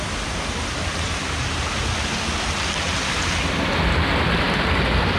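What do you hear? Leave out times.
Steady rushing-water noise, an even hiss with no distinct events.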